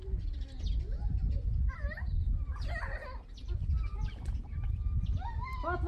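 Farmyard goats and chickens calling: a few short calls about one and a half, two and a half and five and a half seconds in, over a steady low rumble.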